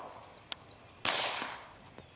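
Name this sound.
pistol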